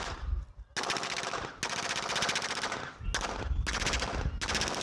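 Automatic machine-gun fire in repeated bursts, each a rapid string of shots lasting up to about a second, with short gaps between bursts.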